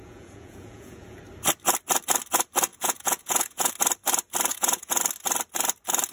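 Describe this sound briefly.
Pneumatic wrench on an air hose spinning out a fan hub mounting bolt.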